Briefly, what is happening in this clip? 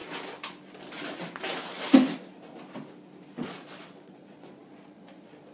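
Small scissors snipping and fiddling at a small plastic toy figure: scattered soft clicks and rustles at an uneven pace.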